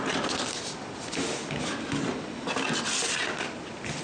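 Paper and card CD sleeves rustling and sliding as they are handled, with a louder rustle about three seconds in.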